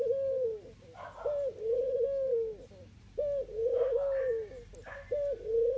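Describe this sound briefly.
Ringneck dove cooing over and over.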